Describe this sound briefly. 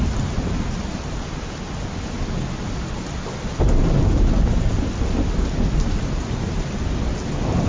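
Steady rain with low rolls of thunder.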